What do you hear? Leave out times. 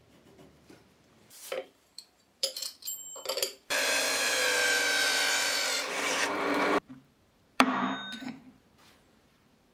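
Drill press driving a large hole saw through plywood in three long stretches.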